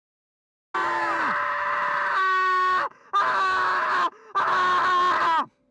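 Human screaming in three long, loud bursts with short breaks between them, the last cut off abruptly.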